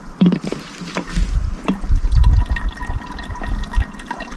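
Water trickling and dripping from a handheld squeeze filter into a plastic bottle. Handling knocks come about half a second in and again near two seconds, and a low rumble sets in after the first second.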